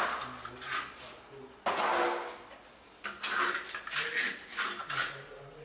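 Plasterer's trowel scraping and smoothing wet skim plaster across a wall: a run of short, uneven swishing strokes, the strongest about one and a half seconds in.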